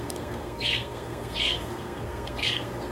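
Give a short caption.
Short high chirps from a small animal or bird, scattered and faint.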